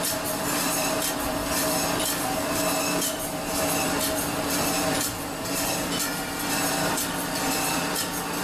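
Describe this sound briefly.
Automatic poultry cut-up line running: the overhead shackle conveyor and cutting modules clatter and click continually over a steady mechanical hum.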